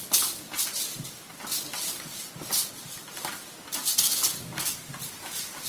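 British Blue Shorthair kitten batting at a fluffy toy on a spring wire above a plastic cat toy: irregular short, soft rustles and swishes, a few a second.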